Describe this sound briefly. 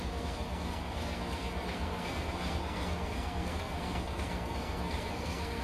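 Diesel engine running steadily: an even low rumble with a faint whine near 1 kHz, from a first-generation diesel multiple unit drawing slowly into the station.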